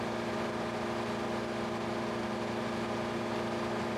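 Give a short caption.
Old circular sawmill running between cuts: its power unit runs steadily, turning the big circular saw blade free through flat belts and pulleys.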